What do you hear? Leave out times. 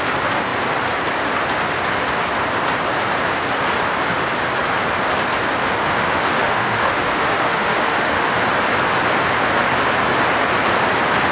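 Steady rain falling on leafy trees and shrubs, an even dense patter that grows gradually louder.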